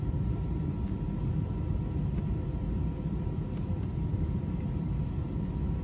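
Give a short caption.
Airbus A320 cabin noise heard from the front row.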